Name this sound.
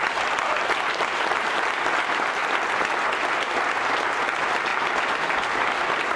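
crowd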